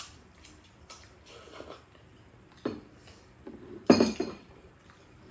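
Metal chopsticks and spoons clinking against ceramic bowls during a meal: scattered light clicks, with one louder clatter about four seconds in.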